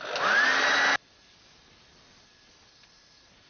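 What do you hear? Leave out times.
A small handheld hairdryer (Hello Kitty) switched on and blowing: a loud rushing hiss.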